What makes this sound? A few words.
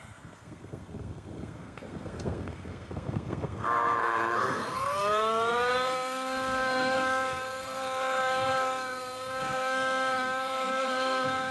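brushcutter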